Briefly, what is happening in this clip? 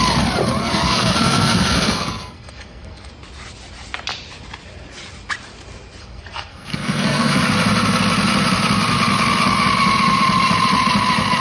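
Sewing machine running, a motor whine over rapid needle strokes, stitching a basted folded hem in marine fabric.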